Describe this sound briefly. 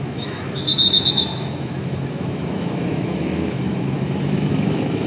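Bus and motorcycle engines running at low speed, a steady low drone that grows slowly louder as the bus pulls out.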